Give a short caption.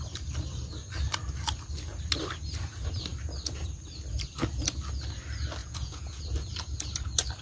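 Close-up eating sounds: chewing, lip-smacking and fingers pulling at roast chicken, an irregular run of small sharp clicks over a low steady hum.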